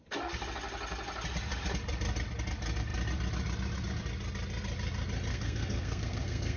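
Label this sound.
car engine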